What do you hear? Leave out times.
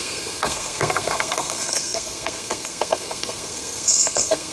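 Sausages and bacon sizzling steadily in a Ridgemonkey pan on a gas camping stove.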